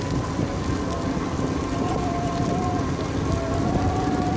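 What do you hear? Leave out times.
Bicycle rolling along a paved path, with a steady rush of wind on the microphone and tyre noise.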